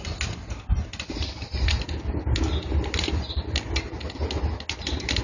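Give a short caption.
Wood sticks burning in a rocket stove's feed chamber, crackling with irregular sharp pops, over a low steady rumble.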